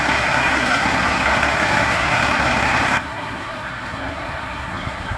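Diesel engine of a parked fire engine idling, loud and steady. About two and a half seconds in it cuts off abruptly, leaving a quieter low rumble.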